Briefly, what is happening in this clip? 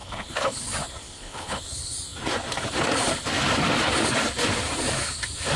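A steady high hiss with irregular rustling and scraping noises over it, louder in a few bursts, and two very brief dropouts.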